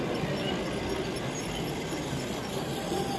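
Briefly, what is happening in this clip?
Toy trains running on plastic-track layouts, a steady mix of small electric motors and wheels on track.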